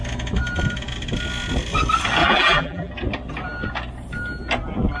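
Backup alarm on heavy equipment beeping steadily, about once every two-thirds of a second, over a running engine. Scattered knocks, and one loud noisy burst about two and a half seconds in.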